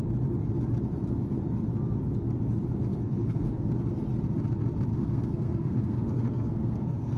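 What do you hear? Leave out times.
Cabin noise inside an Airbus A330-223 airliner: the steady low drone of its Pratt & Whitney PW4000 turbofan engines and the airflow around the fuselage, even and unchanging.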